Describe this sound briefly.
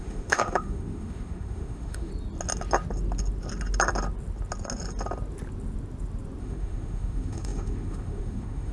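A red fox cub eating from a ceramic plate: its teeth and muzzle knock and clink against the dish about half a dozen times, each with a short ring. A steady low rumble runs underneath.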